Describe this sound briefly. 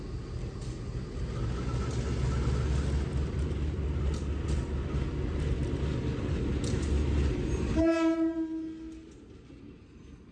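CC 201 diesel-electric locomotive running as it pulls away, its engine a heavy low rumble.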